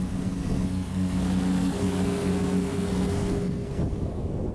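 Motorboat engine running steadily under way, a constant low hum with a higher tone joining about two seconds in, over a rush of wind and water that drops away near the end.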